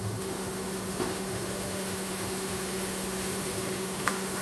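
Wheat-flour banana dough balls deep-frying in a small pan of hot oil, a faint steady sizzle, with a couple of soft clicks.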